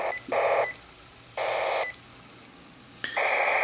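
Radio scanner's speaker playing short bursts of trunked-system control-channel data noise as it scans and stops on one channel after another. There are four bursts of uneven length: the first breaks off just after the start, two more follow within about two seconds, and the last starts near the end.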